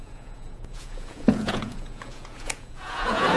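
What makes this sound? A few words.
audience laughter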